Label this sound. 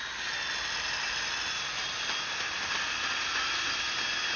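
band saw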